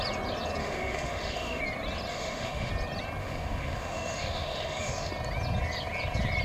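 Level crossing warning alarm sounding a repeating short rising tone, warning road users that a train is approaching and the barriers are about to lower. Birds chirp over it.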